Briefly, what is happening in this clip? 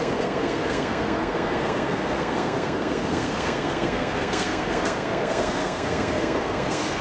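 R46 subway train pulling into the station and braking.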